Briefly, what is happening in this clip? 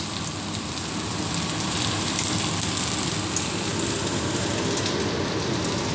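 Pork patties frying in hot oil in a pan.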